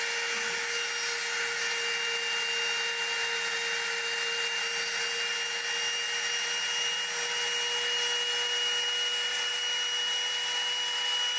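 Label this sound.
CNC router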